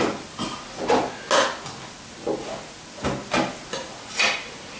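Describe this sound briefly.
Light knocks and scrapes of the kit's gray plates and arch being handled and fitted into their slots on a tabletop: about a dozen irregular taps.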